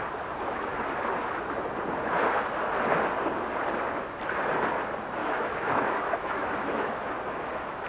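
Small sea waves washing against shore rocks: a steady rushing wash that surges and eases every second or so.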